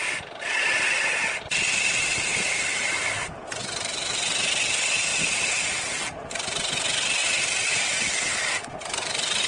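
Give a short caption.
Wood lathe turning a large rough log while a hand-held turning tool roughs it round.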